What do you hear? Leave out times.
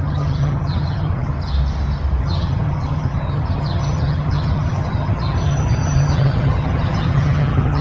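Outdoor background of a steady low rumble.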